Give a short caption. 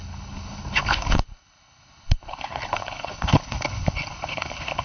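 The camera's microphone is bumped and handled.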